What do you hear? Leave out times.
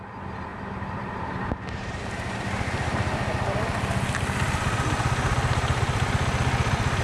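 Airbus A330-300's Rolls-Royce Trent 700 engines running with a steady whine as the jet lines up.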